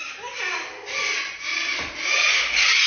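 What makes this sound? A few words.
bird wings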